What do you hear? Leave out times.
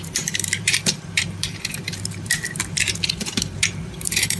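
Bar of dry soap being carved with a utility-knife blade. There are many short, crisp crunching scrapes and cracks in quick succession as thin curls and flakes are shaved off.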